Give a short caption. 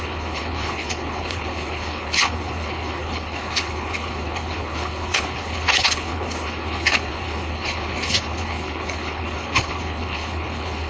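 Scattered light clicks and taps of drawing tools (pencils, a steel ruler and calipers) being picked up and set down on a workbench, over a steady low hum.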